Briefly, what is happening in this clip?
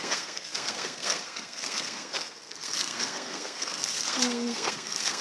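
Continuous irregular crunching and crackling over a steady high hiss.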